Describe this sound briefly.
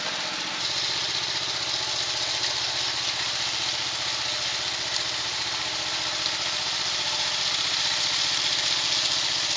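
Small gas engine of a walk-behind power trowel running steadily as its spinning blades finish a freshly poured concrete slab. Its tone changes abruptly several times.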